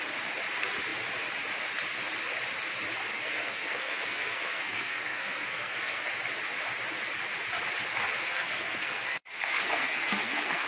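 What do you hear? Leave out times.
Shallow rocky river running steadily, with splashing as a Rottweiler wades through the water.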